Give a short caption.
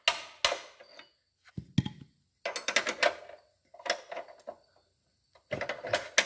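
Hammer blows on a wrench and bolt, metal on metal, to shock loose a rusted, seized bolt at the rear shock mount of an old Yamaha motorcycle.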